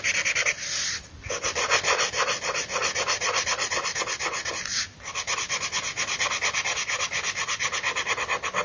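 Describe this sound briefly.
Pencil shading on paper.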